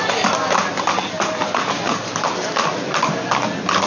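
Hooves of two ridden horses clip-clopping at a walk on a paved street, a steady run of about three sharp hoof strikes a second.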